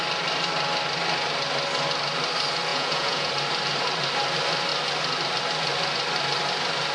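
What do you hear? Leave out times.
Cinemeccanica Victoria 5 35 mm film projector running with its lamphouse fans and film platters turning: a steady whirring machine noise with a couple of faint steady hum tones.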